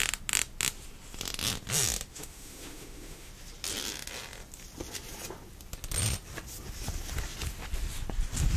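Zipper of a small woven fabric pouch being worked open and shut in a run of short rasps during the first two seconds, then more scattered zip rasps and cloth handling through the rest.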